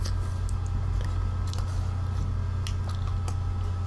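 A few faint, sharp clicks at a computer, spread irregularly over a low steady hum.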